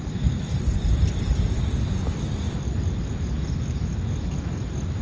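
Crickets chirring steadily in an evening insect chorus, over a low, steady rumble.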